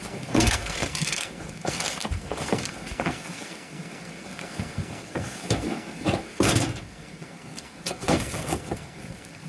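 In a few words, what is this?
screws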